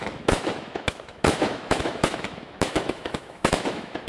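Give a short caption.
Weco (Helios) 'Swords of Fire' 62-shot consumer firework battery with shells up to 25 mm calibre firing.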